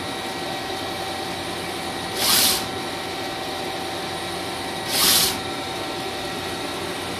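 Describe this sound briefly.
Mimaki 3042 HG UV-LED flatbed printer printing.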